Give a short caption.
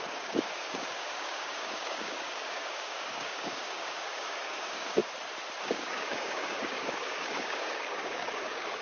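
Shallow mountain stream rushing and splashing over rocks, a steady, even sound.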